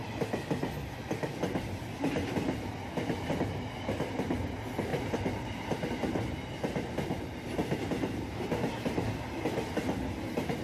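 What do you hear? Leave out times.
Freight train of open wagons passing at speed, its wheels clattering over the rail joints in a fast, steady rhythm with a continuous loud rumble.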